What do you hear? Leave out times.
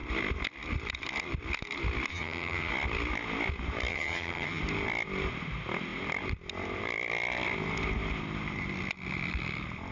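Honda TRX450R quad's single-cylinder four-stroke engine revving hard and easing off again and again while racing on dirt, its pitch rising and falling, with sharp knocks now and then from the chassis over bumps.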